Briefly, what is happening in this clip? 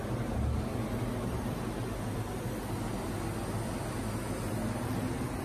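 Steady, even rushing noise of a large fan or air blower running.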